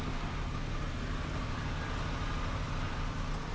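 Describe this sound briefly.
Heavy diesel engine running steadily at a construction site.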